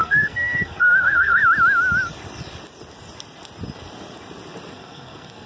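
A clear whistled phrase: a few short notes stepping upward, then a fast warbling trill for about a second, over a steady hiss of rain.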